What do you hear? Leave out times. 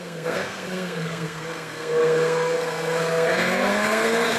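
Volkswagen Lupo slalom race car's engine revving hard.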